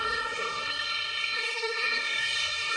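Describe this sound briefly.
German two-tone fire-engine siren (Martinshorn) alternating steadily between a high and a low note.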